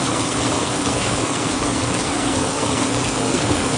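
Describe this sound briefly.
Steady rain falling, an even hiss of rainfall with no let-up.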